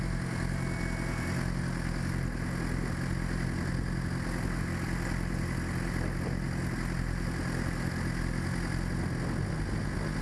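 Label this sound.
motorcycle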